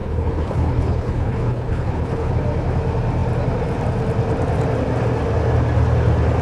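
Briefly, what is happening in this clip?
Canal narrowboat's diesel engine running steadily at low speed.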